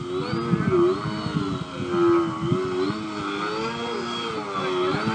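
Electric motor and propeller of a small RC foam 3D plane whining, the pitch swinging up and down every half second or so as the throttle is constantly worked to hold the plane in a torque roll.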